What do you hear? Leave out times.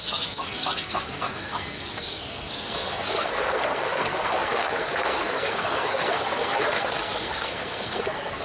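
Small birds chirping.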